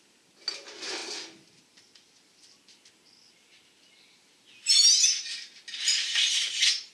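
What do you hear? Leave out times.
Thin sheet-metal lid and heat shield of a homemade propane pool heater being handled and lifted off, rattling and scraping.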